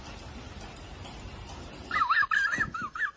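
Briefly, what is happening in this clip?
Low room noise.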